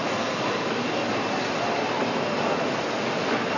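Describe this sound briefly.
Victoria side of a twin tandem compound horizontal mill steam engine running: a loud, steady rushing of steam and moving machinery with no distinct beat.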